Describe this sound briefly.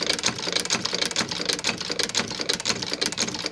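Singer 29K-71 sewing machine stitching at a steady speed.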